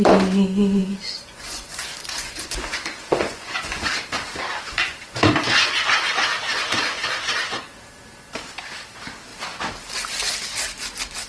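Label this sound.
hands rubbing meat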